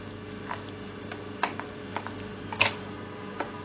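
A spoon stirring and mashing banana raita, thick curd with soft banana pieces, in a glass bowl. There is a soft squishing, with scattered clicks of the spoon against the glass, the loudest nearly three seconds in. A steady low hum runs underneath.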